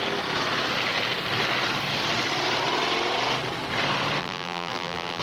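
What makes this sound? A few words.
car engine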